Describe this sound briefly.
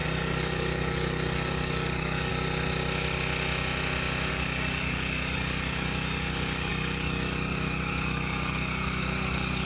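Two-stage walk-behind snowblower's small petrol engine running steadily under load as its auger and impeller chew through deep snow and throw it out of the chute.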